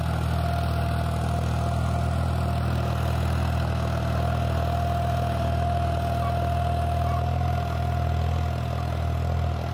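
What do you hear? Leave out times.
John Deere 5036 D tractor's three-cylinder diesel engine running steadily under load as it pulls a disc harrow, with a steady high whine above the engine note.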